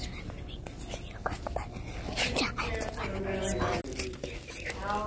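A young girl whispering and murmuring close to the microphone, with scattered small clicks, breaking into a few soft voiced words near the end.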